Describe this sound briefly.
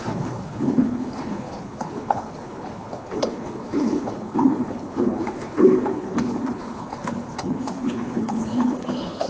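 A horse's hoofbeats on the sand surface of an indoor arena, an ongoing run of soft footfalls as it is ridden around the arena, with voices talking in the background.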